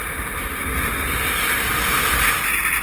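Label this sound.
wind noise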